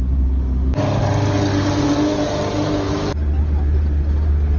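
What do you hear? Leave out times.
Steady low drone of a car's engine and road noise heard inside the moving car's cabin.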